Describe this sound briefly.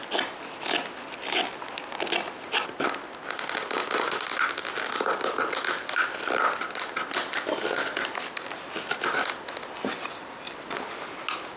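Carving knife slicing shavings from an ash spoon blank.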